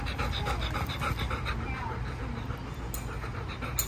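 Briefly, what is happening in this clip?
A dog panting, quick and steady.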